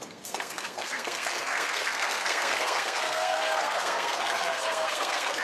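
Audience applause starts about half a second in, swelling quickly into steady clapping from a large crowd, with a few voices calling out over it from about halfway.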